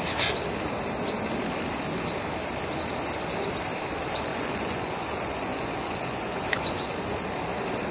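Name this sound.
insects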